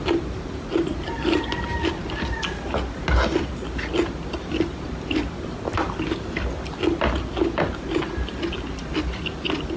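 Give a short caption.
A person chewing chicken adobo and rice close to the microphone.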